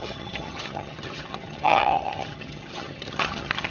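Footsteps on gritty, icy pavement while walking, with a brief, louder rough sound about two seconds in.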